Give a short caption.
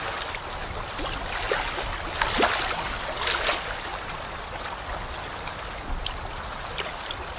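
Water lapping and trickling around a slow-moving ride boat in its channel, over a low steady rumble, with scattered small splashes and drips.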